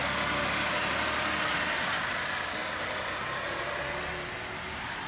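Mercedes-Benz Actros MP4 truck with trailer driving past and pulling away, a steady mix of diesel engine and tyre noise that grows slightly quieter near the end.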